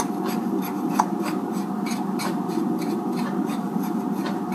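Metal spoon stirring dry brown sugar and ground cinnamon in a small ceramic bowl: faint, quick scraping clicks, about four a second.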